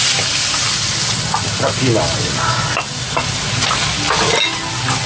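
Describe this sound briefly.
Sliced beef and eggplant sizzling in an oiled frying pan as they are stir-fried.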